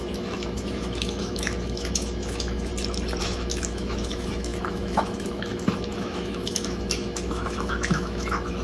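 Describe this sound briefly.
Two Yorkshire terriers eating from bowls: faint chewing and scattered small clicks of food against the bowls.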